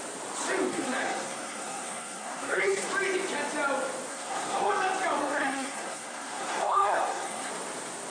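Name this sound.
voice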